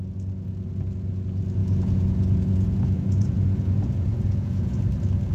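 A steady low mechanical hum and rumble.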